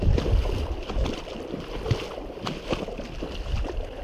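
Feet wading through a shallow creek: water sloshing and splashing with each step, with irregular small ticks over a steady wash of water.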